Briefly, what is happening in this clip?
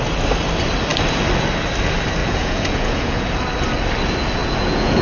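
Steady low rumble of a crowded hall around a running LEGO Break Dance ride model.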